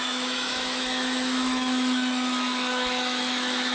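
Electric motor of a power tool running steadily at constant speed, a loud even whine over a broad hiss.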